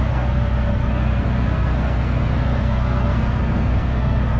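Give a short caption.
Auto rickshaw engine running steadily at a constant speed, heard from the passenger seat of the open cabin, with road and traffic noise.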